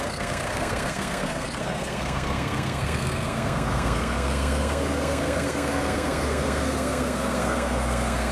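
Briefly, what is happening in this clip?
A blue Ford tractor's diesel engine running as it drives slowly up and past.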